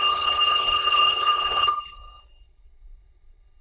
Phone Ringing #4
phone, ring, noise, ringing